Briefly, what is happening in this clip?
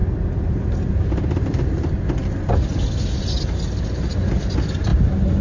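Motorhome engine running, heard from inside the cab as it pulls away slowly: a steady low rumble.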